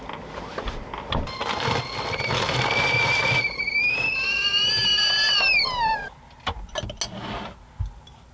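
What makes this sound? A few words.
kettle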